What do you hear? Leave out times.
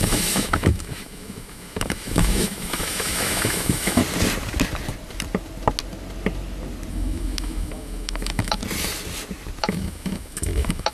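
Scattered sharp clicks and knocks with short stretches of rustling, from handling inside a parked car's cabin.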